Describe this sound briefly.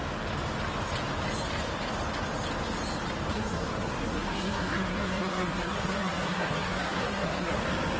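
A tractor's diesel engine running steadily at a constant speed, a continuous mechanical drone.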